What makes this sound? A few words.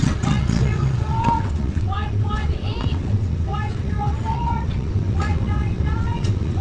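engine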